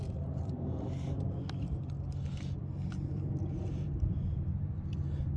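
A steady low hum, with scattered light rustles and clicks of footsteps through dry grass.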